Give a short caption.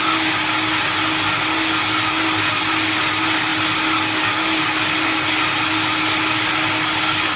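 Countertop blender puréeing a mango and red pepper dressing.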